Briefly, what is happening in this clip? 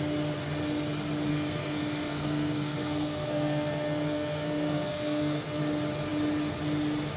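Holztek HT-R4F four-head CNC router running, its spindles and dust extraction making a steady hum over a rushing noise.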